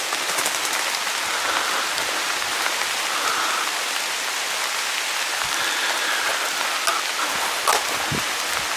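Steady rain pattering on foliage, then a single shotgun shot late in the stretch with a short low rumble after it: the shot at a hazel grouse, which is brought down. A sharp click comes just under a second before the shot.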